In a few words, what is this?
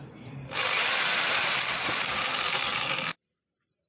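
electric drill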